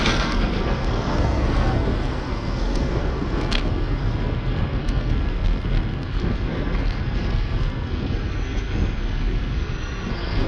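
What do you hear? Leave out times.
Steady road traffic noise with a strong low rumble, heard from a bicycle riding along a city cycle route.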